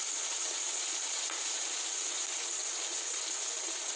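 Green chillies and garlic sizzling steadily in hot oil in a pan, with one sharp pop about one and a half seconds in.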